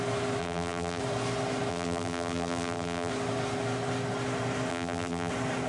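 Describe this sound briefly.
Valenta 7 fluid-bed coffee roaster running mid-roast, its blowers lofting the beans on hot air.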